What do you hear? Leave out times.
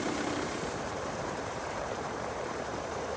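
Predator engine on a four-wheeler running at full throttle through a 30 series torque converter, its note holding at one steady pitch for a long stretch as the converter shifts up and the revs settle around 4,000 rpm.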